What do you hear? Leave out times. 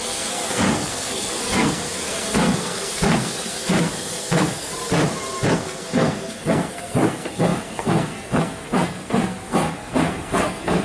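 Steam locomotive working.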